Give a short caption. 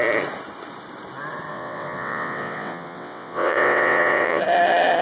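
Sheep in a large flock bleating.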